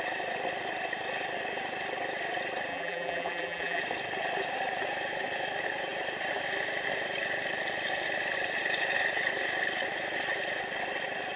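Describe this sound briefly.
Shallow rocky river rapid rushing steadily, the water running white over stones.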